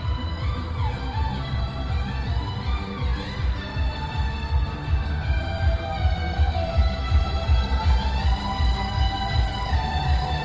Yi 1st Rd., 基隆市仁愛區 - Traditional and modern variety shows
Festivals, Walking on the road, Traditional and modern variety shows, Keelung Mid.Summer Ghost Festival